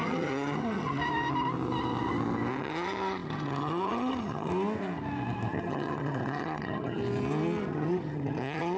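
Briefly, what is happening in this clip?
Drift cars' engines revving hard, pitch rising and falling again and again as they are driven sideways through the corners; often more than one car is heard at once.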